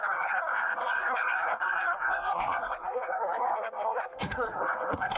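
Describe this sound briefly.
A large flock of Canada geese honking in a dense, continuous chorus.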